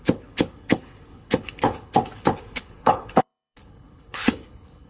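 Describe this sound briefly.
Chopping with a blade on a wooden block or board.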